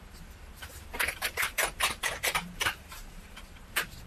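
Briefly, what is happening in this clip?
Wyoming tiger chert knife point being pressure-flaked with a hand-held pressure flaker: irregular sharp clicks as small flakes snap off the edge.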